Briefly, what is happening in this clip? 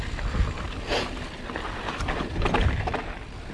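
Giant Reign 29 2 mountain bike ridden down rough singletrack: tyres rolling over dirt and rock with frequent irregular clatters and knocks as the bike hits bumps, under a low rumble of wind buffeting the microphone.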